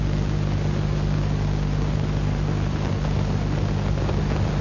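Steady hiss with a low electrical hum underneath: the background noise of an old recording, with no other sound.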